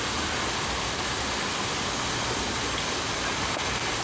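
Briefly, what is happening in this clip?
Steady rushing outdoor background noise, even and hiss-like.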